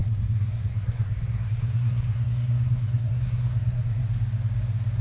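A steady low rumble, like a motor running, with even loudness throughout.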